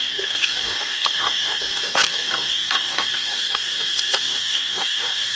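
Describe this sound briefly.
Steady, high-pitched chirring of forest insects, with scattered small clicks and crackles of eating and of a cooked prawn's shell being peeled by hand.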